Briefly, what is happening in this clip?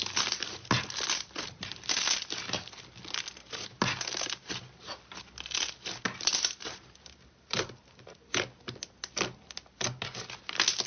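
Pink slime being poked, squeezed and pulled apart by hand, giving many short, sharp crackling and tearing sounds in an irregular rhythm.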